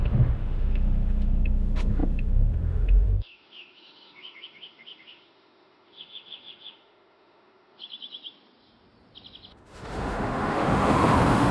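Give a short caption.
Low engine rumble heard from inside a minibus taxi.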